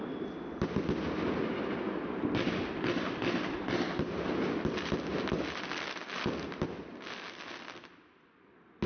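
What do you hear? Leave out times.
Aerial fireworks display: rapid bangs and dense crackling of shells bursting overhead.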